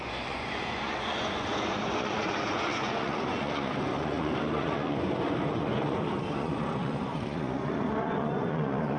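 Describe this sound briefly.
Jet aircraft flying past overhead: a loud rushing noise that builds and slowly sweeps in pitch.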